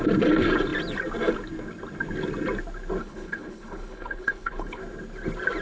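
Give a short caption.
Water churning noisily behind a sailing dinghy's transom, with scattered splashes: the sign of drag from the transom being pushed into the water with the weight too far back.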